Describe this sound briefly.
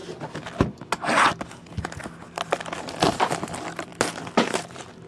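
Plastic shrink wrap being torn off a trading card box and crinkled.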